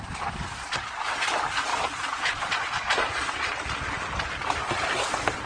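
Vehicle tyres rolling slowly through wet mud and gravel on a dirt track: a steady wet hiss with many small clicks and ticks of stones and grit.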